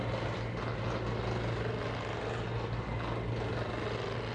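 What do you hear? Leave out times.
Loud, steady mechanical buzz from a small motorized tool running without a break, with a low hum underneath.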